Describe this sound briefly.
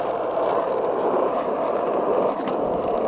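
Soft rustling of a nylon backpack being rummaged through.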